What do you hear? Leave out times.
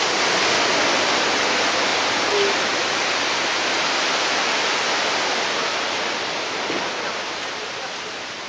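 Waves washing on the beach: a steady rush of surf that slowly fades.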